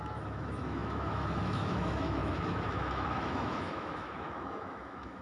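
Rumble of a passing vehicle that swells to a peak about one and a half seconds in and fades away. Near the start there are a couple of short beeps from the phone's keypad as keys are pressed.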